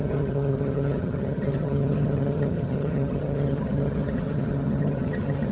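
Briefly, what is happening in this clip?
Rubber-tyred Crystal Mover LRT train running along its concrete guideway, heard from inside the car: a steady low rumble of tyres and running gear with faint steady whining tones from the drive.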